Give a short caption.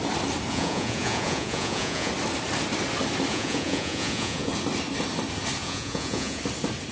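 Freight wagons rolling past at speed: a steady clatter of wheels over rail joints.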